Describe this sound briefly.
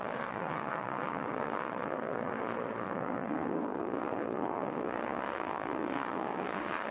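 McDonnell Douglas CF-18B Hornet fighter jets' twin turbofan engines at takeoff power on the takeoff roll: a loud, steady jet roar.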